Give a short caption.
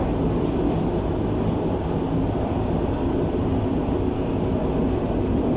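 Berlin U-Bahn class H train running through a tunnel, heard from inside the car: a steady rumble of wheels and running gear with a constant low hum from the drive.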